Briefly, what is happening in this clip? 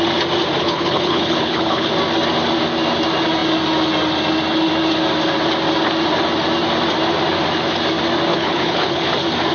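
John Deere 4020 tractor's six-cylinder engine running steadily under load while driving a 1408 rotary cutter through grass, heard from the operator's seat.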